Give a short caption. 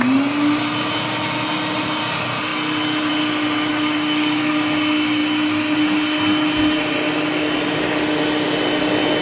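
Philips Walita blender motor running at high speed, crushing ice to a fine powder.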